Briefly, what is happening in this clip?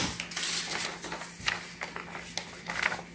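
Handling noise from a smartphone held and moved close to its microphone: scattered taps, knocks and rubbing, over a faint steady hum.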